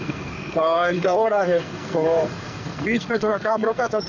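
A man talking over a steady low rumble of engines and traffic.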